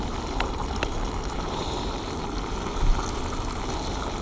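Crappie fillets sizzling in butter in a skillet over a propane camp stove turned up high: a steady frying sizzle with a couple of small pops.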